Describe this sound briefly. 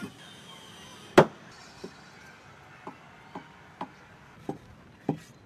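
Cleaver chopping raw chicken on a thick wooden chopping block.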